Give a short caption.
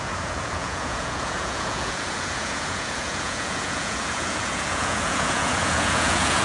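Vehicles driving through deep floodwater.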